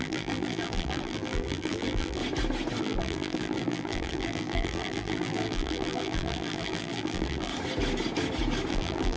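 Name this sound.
hand file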